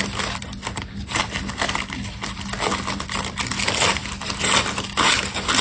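Thin spray-dyed tissue paper being torn by hand, a string of short, irregular rips and crinkles that grow louder and more frequent near the end.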